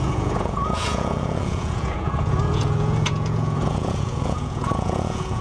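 Police motorcycle engine running at low speed, heard close from a camera mounted on the bike. The engine note shifts as the throttle is worked and is strongest about halfway through.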